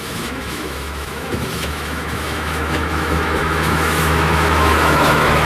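A motor vehicle approaching, its low engine hum starting about a second in and growing steadily louder.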